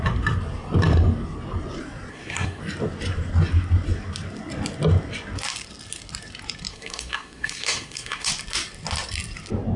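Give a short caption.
Small kitchen knocks and taps as food is prepared.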